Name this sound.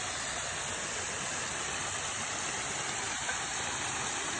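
creek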